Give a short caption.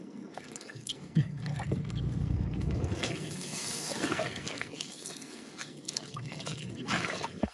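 Hands sloshing and splashing through shallow muddy water and mud, with irregular small splashes and trickles as they grope along the bottom.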